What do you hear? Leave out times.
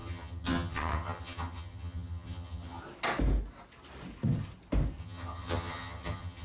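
Irregular knocks, taps and clatter as panels are handled and fitted into a wheeled metal snake rack.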